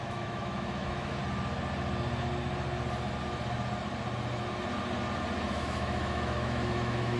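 Diesel locomotive engine sound from a model Class 47: a low, steady throb that slowly grows louder as the locomotive approaches.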